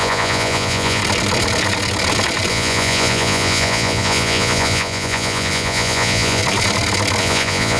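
Myford lathe running slowly in back gear with the screw-cutting gearbox driving the carriage, a steady mechanical running noise with a fine rapid ticking, as a small tool takes a light threading pass cutting an 8 TPI internal square thread.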